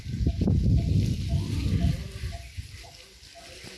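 Low, irregular rumbling on the phone microphone, sharpest about a second in, dying away after two and a half seconds. Faint short high notes then repeat in the background.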